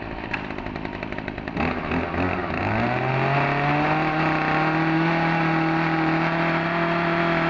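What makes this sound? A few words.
brush cutter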